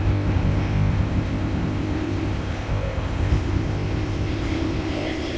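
An engine or motor running steadily: a low rumble with a faint steady hum.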